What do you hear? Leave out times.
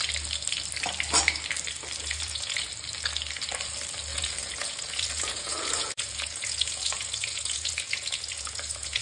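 Masala-coated rohu fish pieces frying in hot mustard oil in a kadai.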